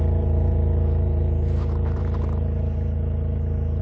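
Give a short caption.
MINI Clubman Cooper's BMW 1.5-litre three-cylinder petrol engine idling steadily, heard at the exhaust.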